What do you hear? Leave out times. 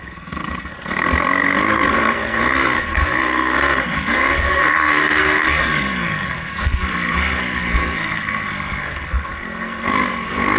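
Motocross dirt bike engine heard from a helmet-mounted camera while riding the track, its revs rising and falling in pitch again and again as the throttle is worked and the gears change.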